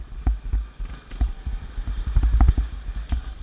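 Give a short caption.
Yamaha WR250R's 250 cc single-cylinder four-stroke engine running as the dirt bike is ridden along a rough trail, with wind buffeting the microphone.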